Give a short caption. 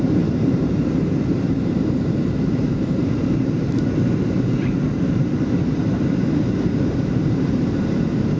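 Steady cabin noise inside a Boeing 737 airliner descending on approach: engine and airflow noise, low and even, with faint steady high tones above it.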